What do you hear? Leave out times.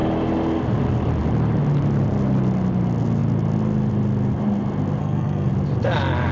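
Car engine heard from onboard during a track lap.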